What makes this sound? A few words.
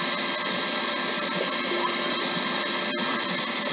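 vacuum cleaner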